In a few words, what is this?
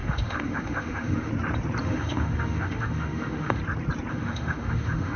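sled dogs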